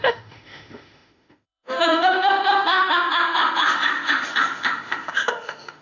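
A person laughing: after a short pause, a long run of quick, high-pitched 'ha' pulses starts about one and a half seconds in and lasts some four seconds.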